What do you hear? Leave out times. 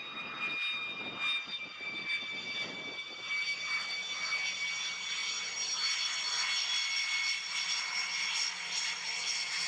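F-16 Block 52+ fighter's Pratt & Whitney F100 turbofan at taxi power. It gives a high, steady jet whine whose pitch sinks slightly, over a broad rush.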